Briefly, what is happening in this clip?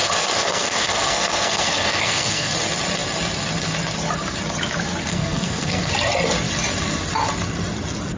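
Glassfuls of water poured from a steel tumbler into a hot pan of cooked tomato-onion masala, hissing and sizzling as it hits the pan.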